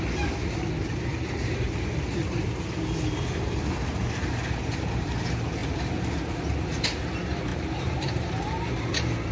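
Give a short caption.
Diesel engines of buses and trucks running close by, a steady low rumble.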